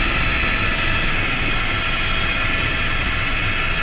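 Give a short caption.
Helicopter in flight heard from inside the cockpit: steady rotor noise with a constant high turbine whine.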